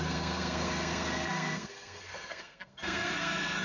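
Milling machine running, its spindle-mounted cutter machining along the edge of a metal bar: a steady mechanical hum with a hiss of cutting. The sound drops away twice, briefly at the very start and for about a second past the middle.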